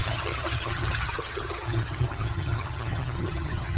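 Wind buffeting the microphone in irregular low rumbles, over a steady rushing hiss.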